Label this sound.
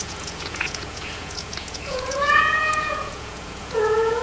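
kitten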